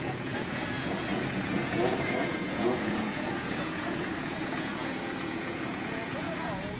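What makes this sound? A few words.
motorcycle engine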